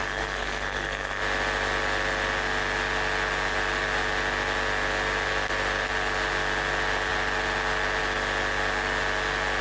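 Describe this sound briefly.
Steady electrical mains hum with a faint hiss, unchanging throughout.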